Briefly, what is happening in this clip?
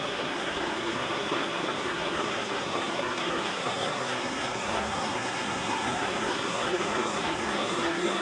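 Tractor running steadily while pulling a Lewis Brothers windrower that churns and throws chicken litter into a windrow: a constant mechanical drone with a few faint steady tones.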